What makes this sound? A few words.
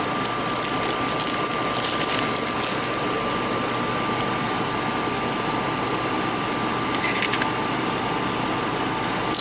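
electric fan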